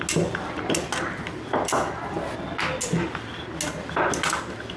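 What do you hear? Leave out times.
Wooden rolling pin rolling out samosa dough on a work surface.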